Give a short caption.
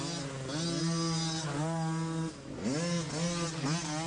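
Small micro dirt bike engines revving, their pitch climbing and dropping again and again as the riders open and close the throttle, over a steady engine drone.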